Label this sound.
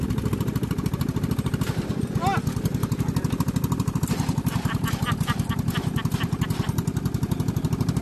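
lawn mower engine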